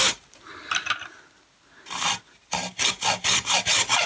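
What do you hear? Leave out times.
Hacksaw cutting through the plastic housing of an electric shower's pressure switch in quick back-and-forth strokes. The strokes come in four runs separated by short pauses.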